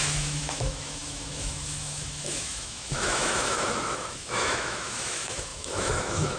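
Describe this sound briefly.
Scattered clicks and rustles of someone moving through rubble in an empty house, with a few breathy noises.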